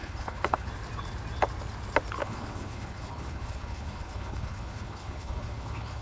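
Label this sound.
ambience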